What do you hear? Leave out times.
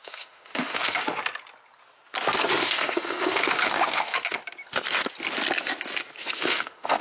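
Rustling and crinkling from things being handled and moved about, with many light clicks and metallic clinks.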